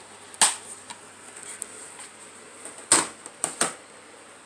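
Handling noise: a few sharp clicks and knocks as plastic DVD cases and the phone are moved, one about half a second in and a quick group of three between about three and four seconds in, over a faint steady hum.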